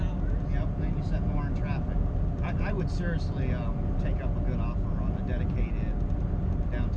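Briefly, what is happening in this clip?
Cab noise of a Western Star 5700XE semi truck under way: a steady low engine and road rumble with a few steady hum tones. Voices or speech-like sounds come and go over it.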